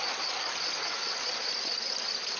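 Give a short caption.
7mm-scale model goods wagons rolling along the track: a steady running rumble with scattered light clicks from the wheels crossing rail joints, slowly fading as the train moves away.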